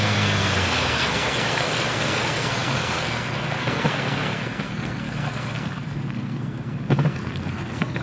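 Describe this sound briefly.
Outboard motor driving a GROM EVO 350 inflatable boat at planing speed, with the hiss of spray off the hull.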